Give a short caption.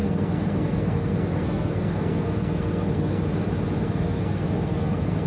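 Mercedes-Benz Actros 1844's V6 diesel engine pulling the loaded truck up a ramp, heard from inside the cab as a steady drone with tyre and road noise.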